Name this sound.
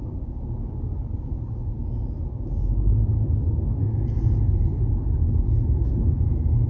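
car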